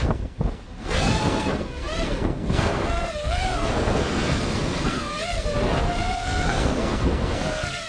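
Racing quadcopter's EMAX RS2205 2300KV brushless motors and propellers whining, the pitch swooping up and down constantly with the throttle, with wind rushing over the onboard camera's microphone. The whine drops away briefly about half a second in.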